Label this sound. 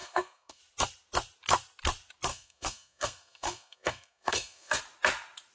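hammer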